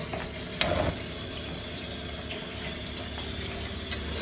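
Gas range burner being turned on and lit: a sharp click about a second in and a few faint ticks later, over a low steady hiss.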